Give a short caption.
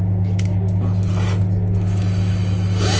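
Steady low electrical hum, with faint clicks and soft rustling as a phone and a precision screwdriver are handled on a foam mat.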